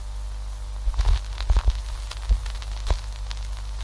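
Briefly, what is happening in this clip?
Steady electrical hum and hiss from a Garrard turntable's playback.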